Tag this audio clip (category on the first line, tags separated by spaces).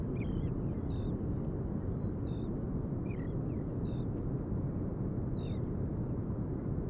Soundscapes > Nature
field-recording estuary shore-birds